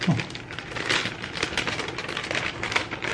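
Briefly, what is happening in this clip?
Parchment paper crinkling and rustling on and off as it is handled, with a few light knocks.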